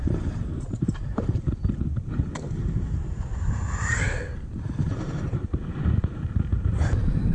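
Wind buffeting a camera microphone, an uneven low rumble broken by scattered small knocks from handling.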